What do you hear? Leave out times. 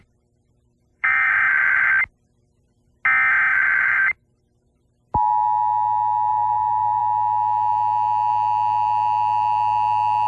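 Emergency Alert System SAME header.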